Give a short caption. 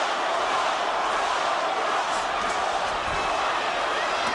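Boxing arena crowd, a steady dense din of many voices chanting and cheering for Roy.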